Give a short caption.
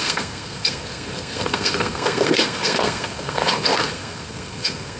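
German Shepherd head mask being handled and turned over: faint scattered clicks and rustles.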